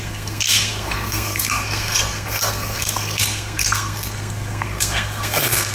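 Close-up wet biting and chewing of soft raw salmon coated in spicy sauce: many short lip smacks and mouth clicks, with louder slurping bites at the start, about half a second in and about five and a half seconds in. A steady low hum runs underneath.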